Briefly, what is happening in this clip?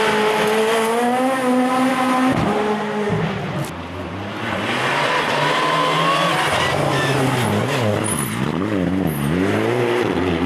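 Rally cars at full speed on a special stage, their engines revving hard, the pitch climbing and falling again and again with gear changes and lifts for corners.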